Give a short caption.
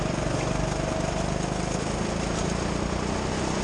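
Go-kart's small engine running hard around a track, its pitch climbing and falling as the throttle is worked, heard from the driver's helmet.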